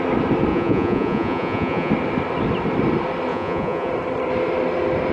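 Airbus A400M's four TP400 turboprop engines running on the ground, a steady drone with a held tone in it. The tone weakens about half a second in and comes back strongly after about three seconds.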